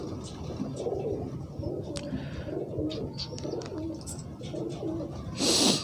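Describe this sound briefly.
Domestic pigeons cooing repeatedly.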